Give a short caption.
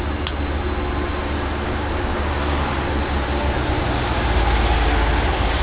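Street ambience with a steady low traffic rumble.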